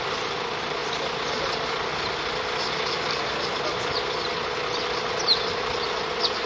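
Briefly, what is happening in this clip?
A vehicle engine idling with a steady droning hum and street noise.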